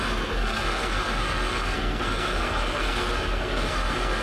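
Rock-crystal (quartz) sphere being ground by hand on a wet, spinning grinding dish: a steady gritty hiss over the hum of the machine's motor. The hiss rises and falls about every second and a half as the sphere is pressed and turned.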